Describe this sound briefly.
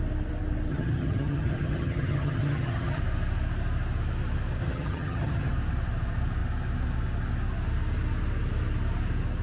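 Ford Triton V10 engine of a 1997 Ford E350 idling steadily with a low, even hum, quiet for its size.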